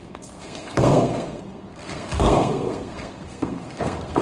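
Boxing-gloved hooks smacking into Fairtex focus mitts: two hard hits about a second and a half apart, each followed by a short echo in the room, then two lighter taps near the end.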